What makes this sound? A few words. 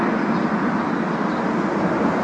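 traffic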